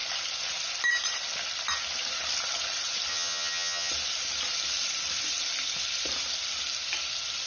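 Ground spices sizzling in hot oil in a steel pot while a spoon stirs them, as the masala roasts. The spoon knocks sharply against the pot about half a second in and again shortly after.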